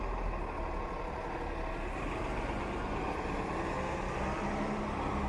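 A city bus's engine running close by, a steady low drone over continuous street traffic noise.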